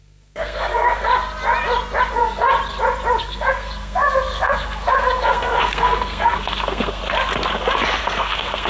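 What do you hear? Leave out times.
Hooves of a two-horse hay cart clopping on a rough, muddy dirt road.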